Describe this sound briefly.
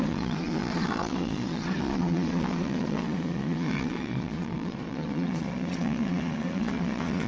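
Suzuki Jimny's 1.5-litre four-cylinder petrol engine running steadily at low speed, heard from inside the cabin. Knocks and rattles come as the vehicle jolts over the rocky track.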